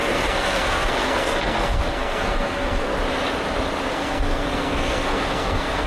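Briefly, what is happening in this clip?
Diesel engine of a Kobelco SK200 excavator running steadily at working revs.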